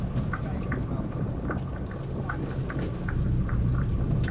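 Steady low rumble of a sportfishing boat's engine, with scattered light clicks over it.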